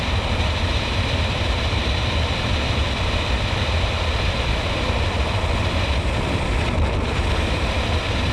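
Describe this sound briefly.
Skydiving freefall wind rushing over a helmet-mounted camera's microphone: a loud, steady rush heaviest in the low end.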